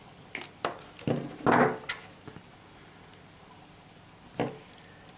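Small plastic and metal clicks and knocks from handling a plastic telephone-cable repair joint and crimping pliers while wires are pushed into jelly crimps. There is a short run of clicks, a louder knock about one and a half seconds in, and one more knock near the end.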